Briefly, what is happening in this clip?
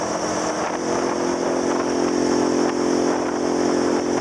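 Small motor scooter engine running steadily at road speed, its note stepping slightly in pitch a few times, with a rush of wind and road noise.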